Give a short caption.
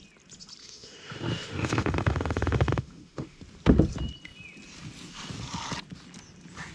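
Water splashing and sloshing in irregular bursts beside a kayak as a hooked pike is worked alongside and scooped up in a landing net, with quieter stretches between the bursts.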